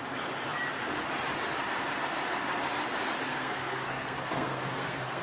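Fully automatic round silage baler and wrapper running, a steady mechanical clatter, with a single loud knock about four seconds in.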